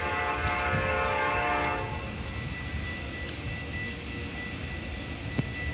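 Horn of an approaching Metra commuter train, sounded in the distance as a long chord that stops about one and a half seconds in. After it, a faint steady rumble remains with a thin high tone.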